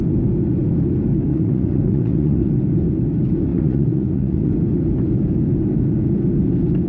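Boeing 737 passenger cabin noise: the engines and the airflow over the fuselage, heard from a window seat, make a steady, low-pitched rush with no change in level.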